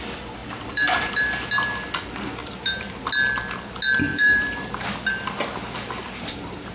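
A dog's food bowl clinking against the dog's muzzle and the floor as the dog licks and noses it while eating: a string of short clinks over a few seconds, each ringing briefly.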